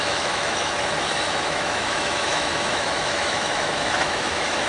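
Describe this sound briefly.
Diesel engine of a New Holland TC57 combine harvester running steadily.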